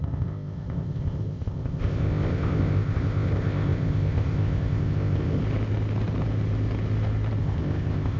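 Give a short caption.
Motorcycle engine running at a steady pace under a wide rush of wind and road noise.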